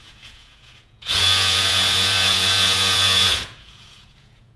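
Snap-on 14.4 V brushless cordless electric ratchet running unloaded after fresh grease, a steady motor whir that starts about a second in and stops after about two and a half seconds.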